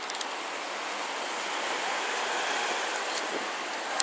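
Street traffic noise: a steady rushing sound of passing vehicles that grows somewhat louder in the middle and then eases.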